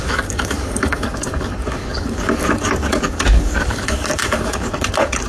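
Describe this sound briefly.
Light clicks, taps and rattles as a removed plastic tail light housing is handled and turned over.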